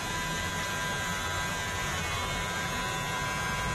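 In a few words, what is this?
hum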